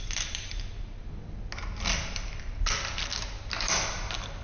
Sound effects > Objects / House appliances
Our apartment door opening and closing
doors, door, lock, closing, apartment, opening